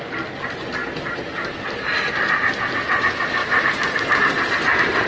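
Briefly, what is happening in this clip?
Bachmann 3F model steam locomotive's Wheeltappers DCC sound decoder playing steam chuffs through a bass-enhanced tender speaker, with the model's wheels clicking along the track.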